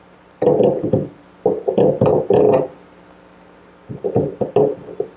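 Short clinks and knocks of metal faucet parts as the lever handle is fitted back onto a Delta single-handle ball faucet, coming in three clusters with pauses between.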